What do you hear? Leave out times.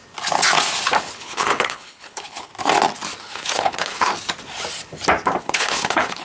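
Pages of a thick hardcover art book being turned by hand.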